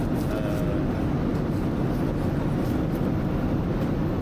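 Airliner cabin noise in flight: a loud, steady, low-pitched rush of engines and air flowing over the fuselage.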